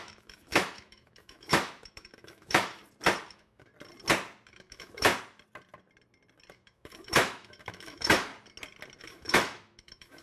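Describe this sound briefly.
Black PVC pipe slid over a Honda Shadow fork tube being slammed down again and again to drive the new fork oil seals into the lower fork leg.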